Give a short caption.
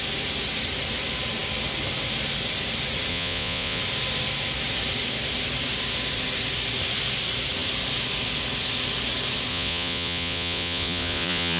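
Steady hiss and hum of a powered-up Hardinge Quest gang tool CNC lathe standing idle, with several steady tones.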